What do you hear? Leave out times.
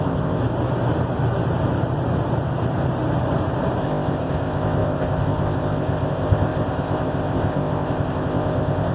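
Steady engine drone and road noise heard inside a GMC pickup's cab as it drives along a road, with a low hum.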